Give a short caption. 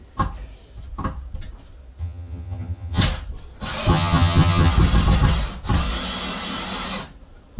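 Power drill running in three bursts.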